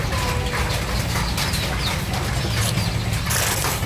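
Young chickens giving soft clucks and faint short peeps, with a brief rustle about three and a half seconds in, over a steady low rumble.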